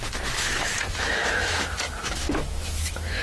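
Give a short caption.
A cloth rubbed in quick strokes over paper on a journal page, smoothing down pasted collage pieces.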